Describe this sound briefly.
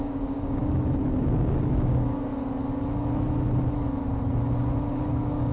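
Walkera Scout X4 quadcopter's motors and propellers humming steadily at one pitch that wavers only slightly, with a loud low rumble of wind on the onboard camera's microphone.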